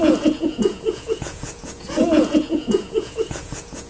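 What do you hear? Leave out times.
Muffled vocal sounds from a person whose mouth is stuffed with marshmallows.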